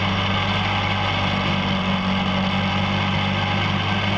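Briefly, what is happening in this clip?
Quarter midget race car's small single-cylinder engine running hard and close up during a dirt-oval heat race.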